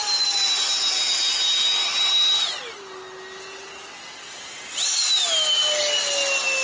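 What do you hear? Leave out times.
High-pitched whine of a 64 mm electric ducted fan (4300 kV motor) in a radio-controlled L-39 Albatros jet model flying overhead. The pitch steps up and down as the throttle changes and slides down as the model passes.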